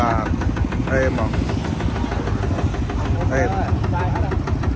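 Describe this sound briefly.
Kubota ZT140 single-cylinder diesel engine on a two-wheel walking tractor idling steadily, with a rapid, even knock.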